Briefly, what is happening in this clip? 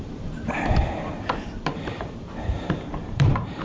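Light metal clicks and taps of a small wrench being fitted to and turned on the bolts of an aluminum radiator's plastic end tank.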